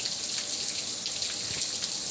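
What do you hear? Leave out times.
Garden hose spray nozzle spraying a steady stream of water onto a gas grill's metal lid and control panel, with water splattering off the metal and dripping.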